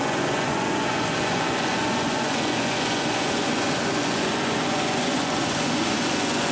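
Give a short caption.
Pneumatic rivet guns rattling continuously as they drive hot rivets into a riveted steel ship's hull plate, over the steady running of the rivet forge.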